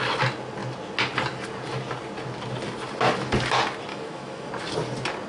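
Hard plastic parts of an Axial Wraith RC truck clicking and knocking as the body is worked onto the chassis, with two sharp clicks close together about three and three and a half seconds in.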